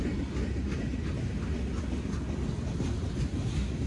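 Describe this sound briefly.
Freight train cars rolling past close by: a steady rumble of steel wheels on the rails, with quick repeated clicking as the wheels pass over rail joints.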